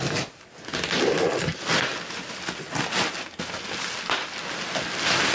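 Packing paper rustling and bubble wrap crinkling as a package is lifted out of a cardboard box, with a few sharp snaps, the loudest about one and a half and four seconds in.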